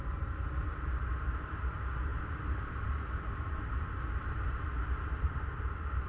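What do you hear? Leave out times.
Airflow buffeting a paraglider's camera microphone in flight: a steady low rumble under an even, higher rushing hiss, with no distinct events.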